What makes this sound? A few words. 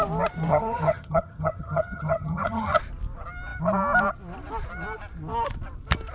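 goose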